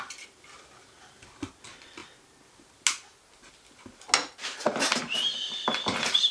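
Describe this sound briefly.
Hard 3D-printed plastic parts and metal pieces being handled, pulled apart and fitted together on a workbench.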